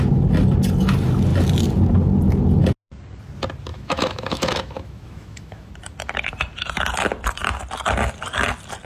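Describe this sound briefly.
Hard ice being bitten and crunched in the mouth: rapid sharp cracks and crackling.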